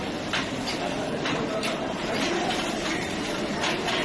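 Background ambience of a large echoing hall with faint, indistinct voices, broken by a few sharp knocks or clicks, about four in all, the loudest near the end.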